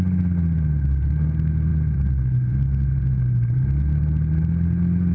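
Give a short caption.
ATV engine running under way, revving up and easing off again and again with the throttle.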